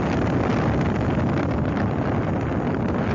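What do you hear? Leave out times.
Wind buffeting a phone's microphone over the steady rush of breaking ocean surf.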